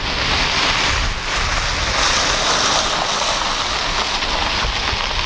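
Strong wind buffeting the microphone: a heavy low rumble under a steady rushing hiss, cutting off suddenly at the end.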